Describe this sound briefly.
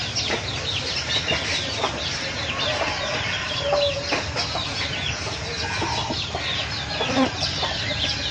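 Small birds chirping faintly and continuously, many short overlapping calls, over a low steady background hum.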